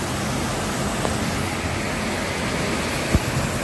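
Heavy rain pouring steadily in a windy storm, an even rushing hiss. A single short thump about three seconds in.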